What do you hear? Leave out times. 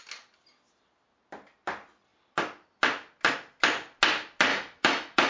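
Hammer driving a small nail through a wooden strip into plywood.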